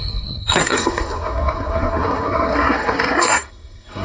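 A sharp crack about a second in as a revolver bullet hits a brittle counterfeit coin, followed by the fragments clinking and rattling across the table. Near the end a last click, then the sound cuts off suddenly.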